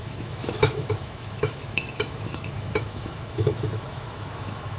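Light, scattered clinks and taps of grapes being picked from a porcelain bowl and dropped into a juicer's feed chute, over a faint low hum.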